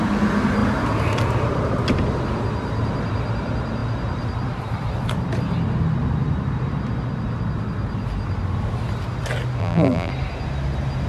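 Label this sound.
traffic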